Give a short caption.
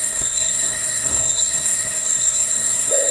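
A steady, high-pitched drone of forest insects runs throughout.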